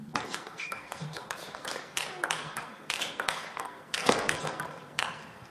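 Table tennis rally: the celluloid-type ball clicking sharply off the rackets and the table in a quick, even back-and-forth of strikes and bounces.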